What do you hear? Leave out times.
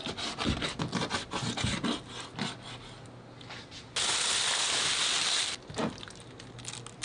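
A chef's knife cutting raw chicken thigh on a plastic cutting board.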